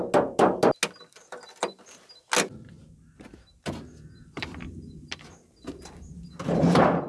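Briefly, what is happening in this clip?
Hammer beating a thin chrome-steel sheet cut from a water-heater tank's outer shell.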